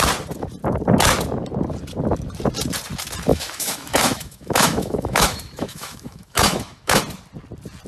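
Shotgun fired in a string of about eight shots at uneven spacing, some half a second apart and others more than a second apart.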